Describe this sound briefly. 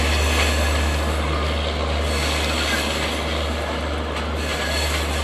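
Diesel-hauled passenger train rolling away over the rails: a steady low rumble with wheel-on-track noise, slowly getting quieter.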